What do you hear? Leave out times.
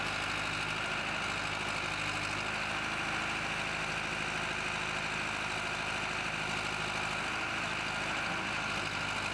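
Escorts Powertrac 4455 tractor's diesel engine running steadily at one even speed, a constant low hum.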